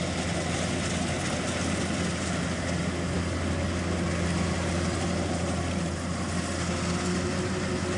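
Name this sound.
combine harvester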